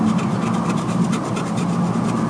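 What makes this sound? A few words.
pen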